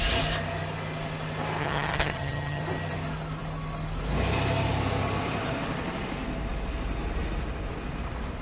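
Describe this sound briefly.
Car engine starting and running.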